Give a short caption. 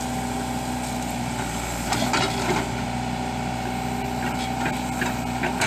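John Deere 310L backhoe loader's diesel engine running steadily under load as the backhoe digs into earth and brush.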